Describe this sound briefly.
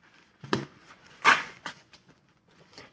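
Cardboard shipping box being opened and rummaged through by hand: flaps pulled back and cardboard scraping and rustling in irregular bursts, with a few sharper knocks.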